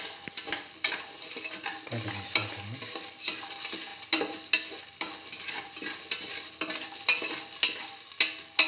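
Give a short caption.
Shallots, garlic and spice seeds frying in oil in a stainless steel pan, a steady sizzle with the utensil scraping and clicking against the steel at irregular moments as they are stirred.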